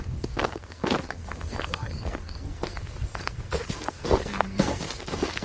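Footsteps of someone walking along a dry dirt track, a steady run of short scuffing steps.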